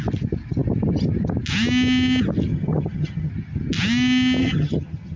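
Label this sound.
ship horn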